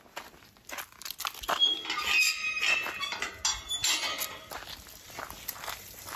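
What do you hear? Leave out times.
Car keys jingling and footsteps on gravel.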